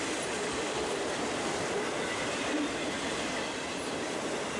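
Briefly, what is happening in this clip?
Autorack freight cars rolling past close by: a steady rumble of steel wheels on rail.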